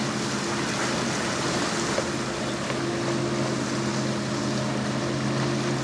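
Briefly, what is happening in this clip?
A sailboat's auxiliary engine running steadily with a low hum as the boat motors by on light power.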